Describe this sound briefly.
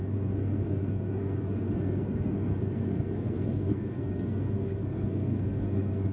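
Steady cabin drone of a Sukhoi Superjet 100's twin PowerJet SaM146 turbofans at climb power, heard inside the cabin, with a low hum over the rush of airflow.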